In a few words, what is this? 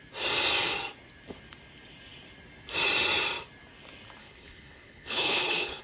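inflatable pool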